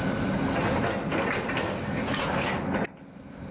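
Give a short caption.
Hyundai tracked excavator's diesel engine running steadily while its bucket breaks apart a wood-frame building: repeated cracking and splintering of timber and crashes of falling debris.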